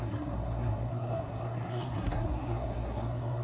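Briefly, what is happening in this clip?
Excavator digging a ditch: its diesel engine and hydraulics run steadily, the pitch stepping up and down, with a few sharp knocks and cracks from the digging.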